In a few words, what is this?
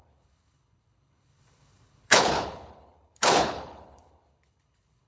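rifle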